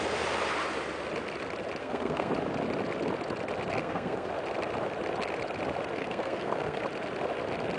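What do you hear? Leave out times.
Wind buffeting the microphone and tyre noise of a mountain bike coasting fast down a paved road.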